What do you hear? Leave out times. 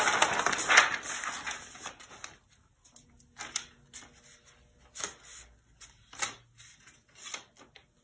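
A large sheet of brown kraft paper being handled and crinkled.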